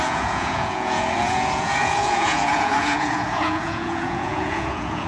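Drift cars sliding through a corner, their engines held high in the revs with the pitch wavering up and down as the throttle is worked, over a steady hiss of spinning tyres.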